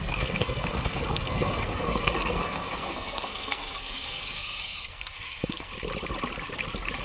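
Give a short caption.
Scuba diver's breathing heard underwater.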